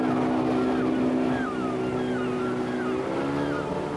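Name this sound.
outboard motor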